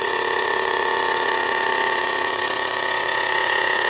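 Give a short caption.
A few faint clicks.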